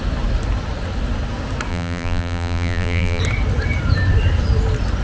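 Birds chirping in short, scattered calls, busiest in the second half, during rain, with scattered faint ticks of raindrops over a steady low background rumble.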